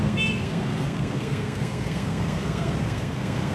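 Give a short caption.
Steady street traffic: motorbike and car engines running and passing on a busy road, a continuous low rumble.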